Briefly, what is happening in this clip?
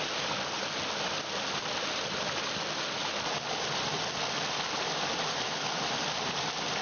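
Steady rush of a small cascade and rocky stream pouring over and around boulders.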